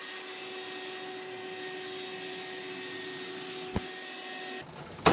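A motor runs steadily with a whirring hum, with a sharp click near the start and another about three and a half seconds in. The hum cuts off about four and a half seconds in, and a loud knock follows just before the end.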